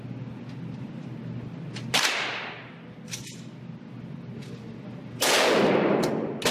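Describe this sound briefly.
Large revolver fired on an indoor shooting range: three loud shots, the last two close together, each ringing out with a long echo off the range walls, with two fainter sharp cracks in between.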